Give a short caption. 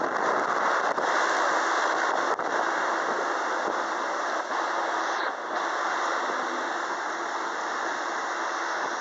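MBTA Red Line subway train pulling into an underground station.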